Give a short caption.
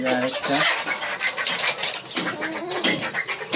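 Chickens clucking.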